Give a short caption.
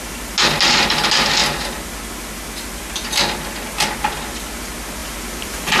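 Wood-framed wire pet gate rattling and knocking as cats paw at each other through it.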